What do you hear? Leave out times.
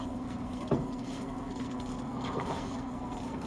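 Boat's outboard motor running steadily at low speed, a constant even hum.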